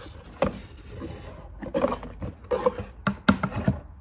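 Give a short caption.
Cardboard box and packaging rustling and scraping as a milk frother is unpacked by hand.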